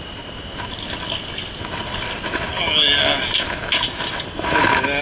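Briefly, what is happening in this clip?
Scattered clicks and knocks of gear and fish handling as a lake trout is brought up through an ice hole and lifted out.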